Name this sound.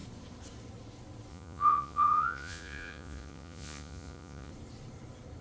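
whistling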